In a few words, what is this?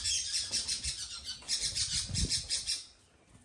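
bird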